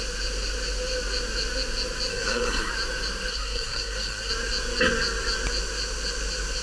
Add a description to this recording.
sounds of stone, wind, touch, broken reflector, birds, cicadas ...